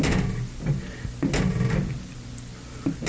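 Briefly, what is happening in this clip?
Liquid chalk marker writing on a glass mirror.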